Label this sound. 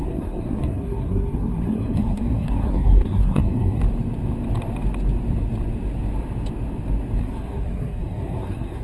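car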